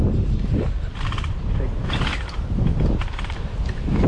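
Wind rushing over the microphone of a moving bicycle, with three short bursts of rapid ticking or rattling about one, two and three seconds in.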